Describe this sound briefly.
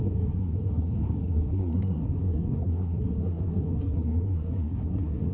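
Cabin noise of an Airbus A320-232 with IAE V2500 engines on final approach and touchdown, heard from a window seat over the wing: a loud, steady rumble with a steady whine that drifts slightly lower.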